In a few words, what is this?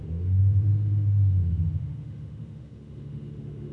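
vehicle engine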